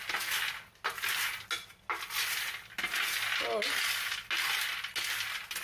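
Roasted peanuts rattling and scraping across a metal baking tray as a wooden spatula stirs and tosses them, in repeated sweeps about once a second.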